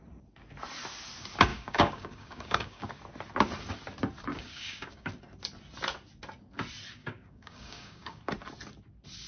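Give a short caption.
Papers and study books being handled on a wooden desk: pages and sheets rustling, with light knocks and taps as they are moved and set down.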